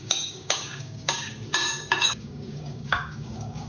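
A utensil knocking and scraping against a baking dish while kibe dough is spread over the filling: about seven short clinks, mostly in the first three seconds, over a low steady hum.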